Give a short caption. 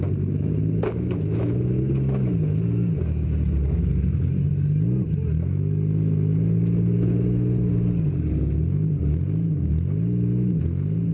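Demolition derby car's engine revving up and down under hard driving, heard from on board the car. Several sharp bangs and clatter from the battered car break through the engine noise.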